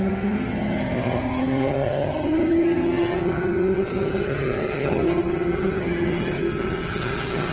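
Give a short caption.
BMW S 1000 RR superbike's 999 cc inline-four engine running at speed.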